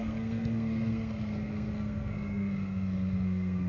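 Electric motor and propeller of an RC Pitts biplane droning in flight, one steady tone that slowly drops in pitch.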